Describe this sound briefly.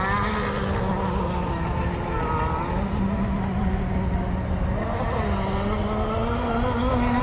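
Radio-controlled racing boats running laps together, their small engines making a steady high whine. Several pitches overlap.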